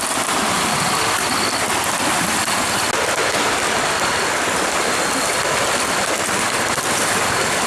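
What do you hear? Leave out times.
Steady rushing of a fast-flowing river.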